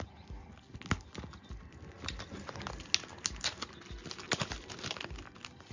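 Plastic shrink wrap being peeled and crinkled off a CD album case: irregular crackles and rustles of the film, with a few sharper snaps.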